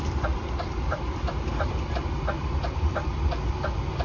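Truck cab with the engine running as a steady low rumble, and the indicator relay ticking evenly about three times a second.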